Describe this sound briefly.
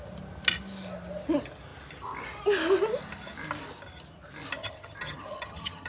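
Metal forks clinking and scraping on plates as several people eat noodles.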